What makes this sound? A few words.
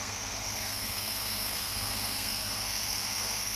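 background noise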